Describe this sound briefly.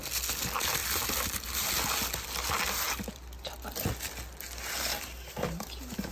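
Bubble wrap crinkling and crackling as a wrapped package is handled and lifted out of a cardboard box.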